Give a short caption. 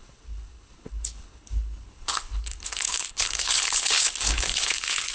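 Close-miked eating.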